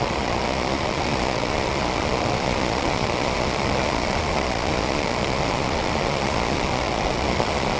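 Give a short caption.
Fast-flowing whitewater river rushing over rocks: a steady, even rush of water.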